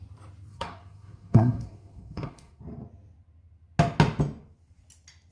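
Several hard knocks and clunks of kitchenware: an oil bottle and a nonstick frying pan being handled on a glass cooktop. The loudest is a quick cluster of clatter about four seconds in, as the pan is lifted and tilted on the hob.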